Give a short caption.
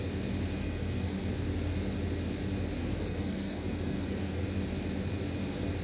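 Wall-mounted air-conditioner outdoor units running: a steady low hum with an even hiss above it.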